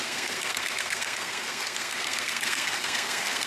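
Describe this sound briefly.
HO scale model tank cars rolling past on the track, their wheels clicking rapidly and steadily over the rails.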